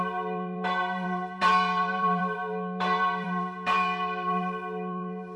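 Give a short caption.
A single church bell swung full circle (a distesa) and heard close up in the belfry.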